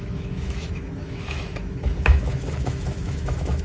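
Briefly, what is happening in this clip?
Wire balloon whisk beating cake batter by hand in a plastic bowl: a quick patter of small wet taps and clicks.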